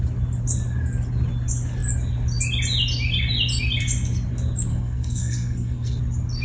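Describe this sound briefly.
Birdsong.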